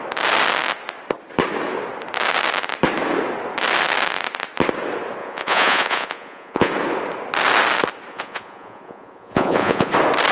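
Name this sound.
firework battery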